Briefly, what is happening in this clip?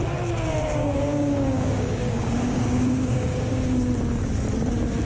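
FPV quadcopter's brushless motors whining in flight over a steady low rumble.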